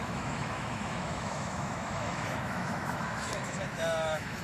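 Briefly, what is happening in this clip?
Steady road traffic noise.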